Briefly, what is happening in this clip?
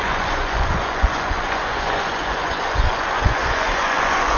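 Wind and road noise on the camera of a road bike being ridden along a city street, with traffic around it.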